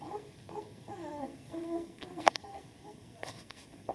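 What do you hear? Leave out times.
19-day-old Shetland sheepdog puppies giving a string of short squeaky calls as they tussle, with two sharp clicks.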